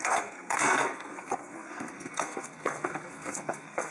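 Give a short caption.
Plastic shrink wrap being torn and crinkled off a trading card box.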